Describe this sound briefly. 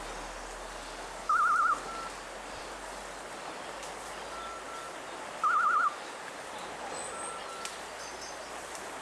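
Hunting dog's beeper collar in point mode.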